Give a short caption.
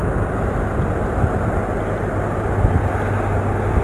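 Steady outdoor rumble of distant road traffic.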